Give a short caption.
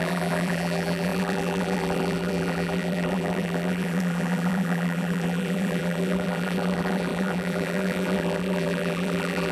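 Outboard motor driving a MacGregor 19 powersailer under power: a steady engine drone over the rush of the wake.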